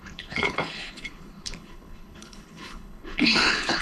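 Eating sounds at a table: chewing, with a couple of sharp clicks of food and plates being handled under a second in. There is a louder rustling noise for most of the last second.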